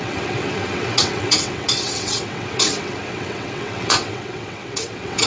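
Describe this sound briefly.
Metal spatula stirring fusilli in cream sauce around a metal wok, scraping along the pan and clinking against its rim in irregular sharp knocks, many times.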